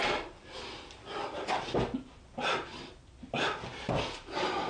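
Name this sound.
breathing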